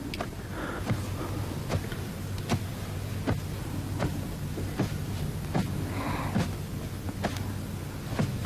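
Slow footsteps on a hard floor, one sharp step about every three-quarters of a second, slightly uneven, over a faint low hum.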